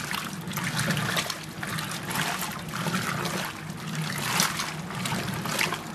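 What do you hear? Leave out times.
Danby DWM17WDB portable top-load washer agitating a full load.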